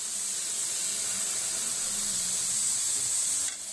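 Water poured from a jug into hot ghee and fried moong dal in an aluminium kadai, hissing and sizzling loudly as it hits the hot fat. The hiss drops back near the end.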